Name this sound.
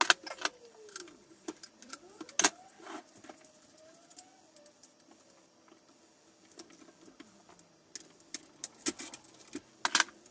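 metal parts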